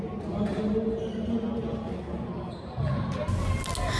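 A squash rally, faint: the hard ball knocks sharply off rackets and the court walls at irregular intervals, with two sharper hits just before the end.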